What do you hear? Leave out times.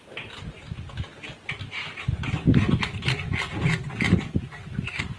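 Hoary bamboo rat gnawing on a piece of bamboo.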